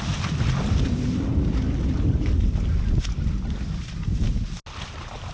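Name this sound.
goose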